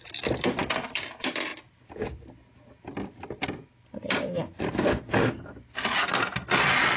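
Small plastic dollhouse accessories being handled and tidied: an irregular run of light clicks, taps and rattles as pieces are picked up and set down, with a louder rustling scrape about six and a half seconds in.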